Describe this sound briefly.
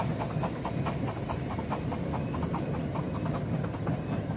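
Passing 15-inch gauge miniature steam locomotives.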